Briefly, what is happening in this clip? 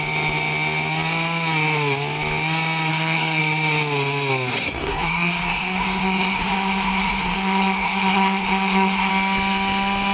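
Used Stihl FS22 brush cutter's small 23 cc two-stroke engine.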